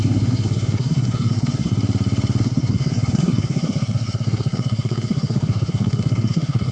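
Small motorcycle engine running steadily while riding at low, even speed, with a dense low firing pulse.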